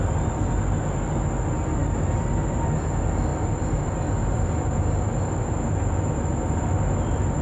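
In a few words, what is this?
hot air gun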